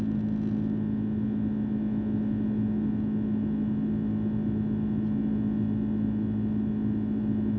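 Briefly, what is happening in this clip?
Steady drone of an Airbus A330's engines heard inside the passenger cabin: a strong, even hum over a low rumble of engine and airflow noise.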